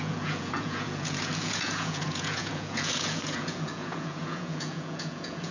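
A spatula stirring and scraping a thick condensed-milk and butter brigadeiro mixture around a frying pan, with short scrapes throughout and two louder ones about one and a half and three seconds in. A steady low hum runs underneath.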